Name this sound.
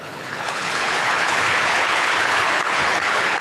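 audience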